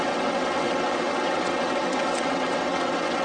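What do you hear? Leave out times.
Steady background hum with a few faint light ticks of metal tweezers pressing a small sticker onto a paper planner page.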